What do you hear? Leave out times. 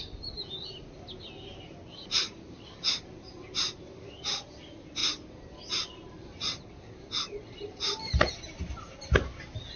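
A man doing pranayama breathing.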